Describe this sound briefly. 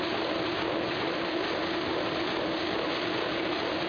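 Corrugated cardboard production line running: a loud, steady machine din with a constant low hum, from the conveyors and the sheet-cutting and stacking machinery.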